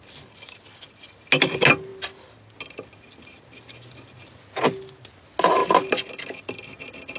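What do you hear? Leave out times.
Metal engine parts and hand tools clinking and knocking during work on an oil pump.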